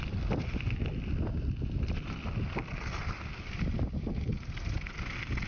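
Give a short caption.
Wind buffeting an action camera's microphone on a mountain bike descending fast, with the tyres rolling over loose gravel and dirt and the bike clattering over bumps.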